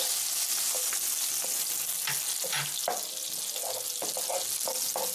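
Butter sizzling and bubbling as it melts in a hot nonstick frying pan, with a steady hiss. A wooden spatula stirs it, giving a few light taps and scrapes against the pan.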